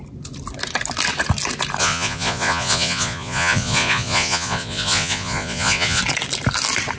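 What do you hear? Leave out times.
A pit bull crunching and chewing a raw duck wing, the bones cracking in a rapid run of sharp crunches with wet chewing between them.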